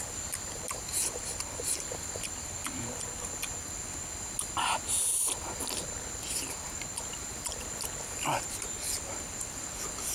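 Close-up mouth sounds of a man eating grilled coconut worms (palm weevil larvae): wet lip smacks and chewing clicks, with a short vocal 'ooh' at the start and a louder slurp or sucking breath about five and a half seconds in.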